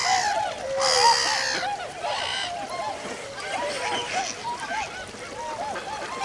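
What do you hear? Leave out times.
A flock of wintering waterfowl calling constantly, with many short, overlapping honks.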